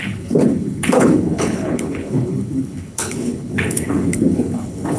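Pool balls clicking: a cue tip striking the cue ball and balls knocking together, several sharp separate clicks, the loudest about a second in.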